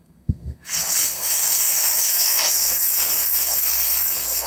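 Steady hiss of air blown by mouth through a small tube into a smartphone's microphone opening to blow the dust out of it. The hiss starts about a second in, after a couple of soft knocks.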